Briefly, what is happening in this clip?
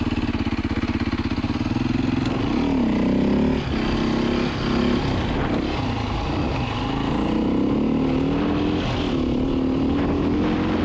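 Dirt bike engine running while riding, its pitch rising and falling again and again with the throttle.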